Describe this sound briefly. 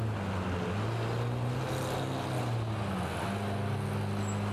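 Car engine running loud and steady, its pitch stepping up and down.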